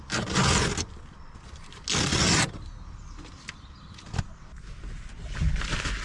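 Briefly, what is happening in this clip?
Fabric handled inside a car: bedding and blackout curtains being rustled and pulled.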